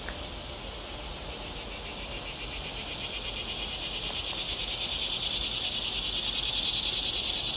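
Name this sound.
insects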